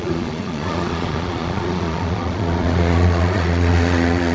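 Lisbon tram running on its rails, heard from aboard the car: a steady rumble with a low hum that grows louder over the second half.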